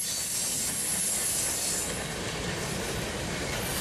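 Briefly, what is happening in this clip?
Freight cars of a mixed CSX train rolling steadily past close by: a continuous rumble of wheels on rail, swelling and easing a little as the cars go by. A thin, high-pitched wheel squeal runs over it.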